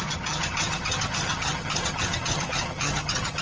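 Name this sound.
aircraft engine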